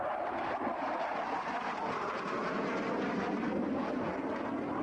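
Panavia Tornado jet in a display flypast: loud, continuous jet noise whose tone slowly falls in pitch.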